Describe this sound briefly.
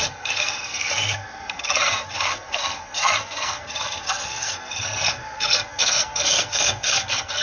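Wood lathe spinning a spindle while a turning gouge cuts it, a rough scraping shaving sound that swells and fades as the tool is worked along the piece, over a steady whine.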